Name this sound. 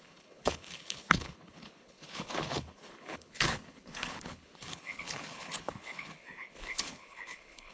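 frog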